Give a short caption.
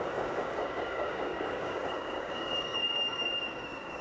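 Railroad crossing bells ringing steadily while a Metra commuter train of bilevel gallery cars approaches and passes close by.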